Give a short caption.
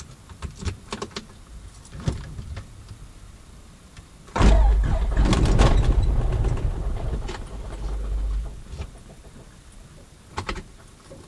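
Scattered clicks.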